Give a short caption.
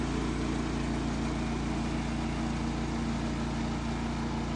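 Gasoline engine of a TMG Industrial 27-inch portable band sawmill running steadily under load while the band blade saws through a log.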